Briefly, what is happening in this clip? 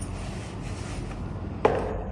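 Stainless steel pipe ends being scrubbed by hand with an abrasive scouring pad and wiped with a cloth: a steady rubbing scrape, broken by a few sharp clicks of handled parts. The scrubbing cleans the pipe mouths before welding.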